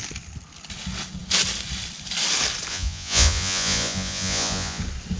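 Crunching footsteps and rustling in dry fallen leaves, with the loudest crunches a little under one and a half seconds in and again just under three and a half seconds in.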